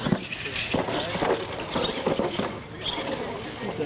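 Indistinct talking from people at the track, with a radio-controlled monster truck running on dirt underneath and a few short knocks.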